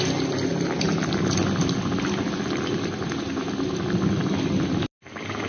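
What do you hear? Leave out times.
A breadcrumb-coated chicken cutlet deep-frying in hot oil in a small kadai.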